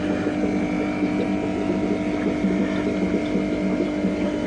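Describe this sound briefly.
Aquarium filter pump humming steadily, with water burbling and bubbling.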